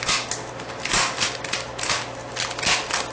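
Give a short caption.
Plastic Rubik's Cube layers being turned rapidly in a speed solve: fast runs of clicks and clacks, broken by short pauses.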